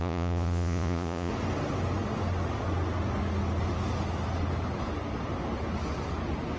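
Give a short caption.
High Speed Train's Class 43 diesel power car running in.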